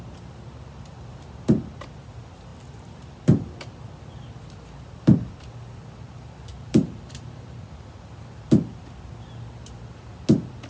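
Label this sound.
lacrosse stick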